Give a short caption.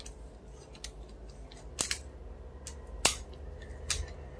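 Small terminal screws being tightened down on the wires inside an inline lamp-cord toggle switch: faint scattered clicks and ticks, with a handful of sharper clicks.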